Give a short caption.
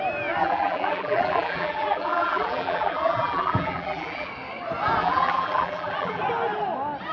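Indoor basketball game: many sneaker squeaks on the hardwood court and the ball bouncing, over the voices of players and spectators in the gym.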